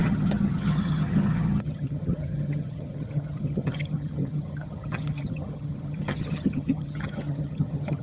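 A boat engine's low steady hum, which drops sharply in level about two seconds in and runs on weaker, under scattered crackles of wind and water on the microphone.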